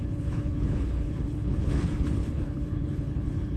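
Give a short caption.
VDL SB200/Wright Pulsar single-decker bus heard from inside the passenger saloon: its diesel engine runs steadily under way with a constant low road rumble.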